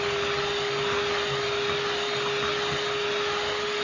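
Electric hand mixer running at a steady speed, its beaters whisking cake batter in a glass bowl: one even motor whine over a whirring hiss.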